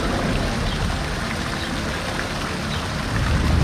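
Outdoor pedestrian-street ambience: a steady wash of noise with faint voices in it, and a deeper rumble near the end.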